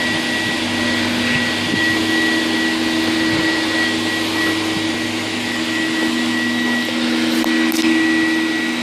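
Steady mechanical hum with a whooshing, airy noise and a few fixed tones, broken by two sharp clicks near the end.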